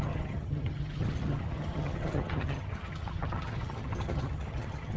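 Heavy wind buffeting the microphone: a loud, steady rumble.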